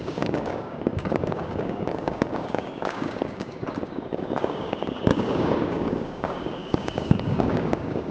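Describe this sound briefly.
Fireworks going off.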